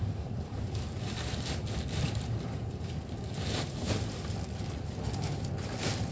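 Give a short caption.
Cabin sound of an InterCity train running on the rails: a steady low rumble with scattered clicks and knocks from the wheels over rail joints and switches.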